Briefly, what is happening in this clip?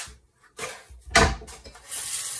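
Kitchen tap running in several separate spells, with clatter and a few sharp knocks of dishes or pans being handled between them.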